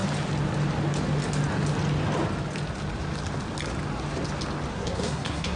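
Outdoor ambience in light rain: an even wash of rain noise with scattered sharp ticks and a low steady hum underneath.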